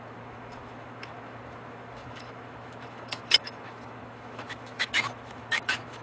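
Hand tools clinking on metal while an engine's bottom end is worked on: a few sharp metallic clicks and clanks, the loudest about three seconds in and several more close together near the end, over a steady low hum.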